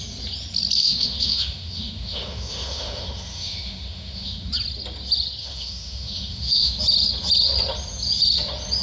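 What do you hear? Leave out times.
Small birds calling in short, sharp chirps, many in quick clusters with louder bursts scattered through, over a low steady rumble.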